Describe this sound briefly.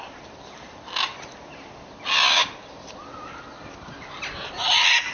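Macaws and parrots squawking.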